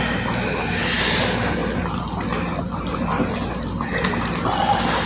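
Basset hound puppies eating soft puppy mush from a shared metal dish: wet lapping, smacking and snuffling, briefly louder about a second in.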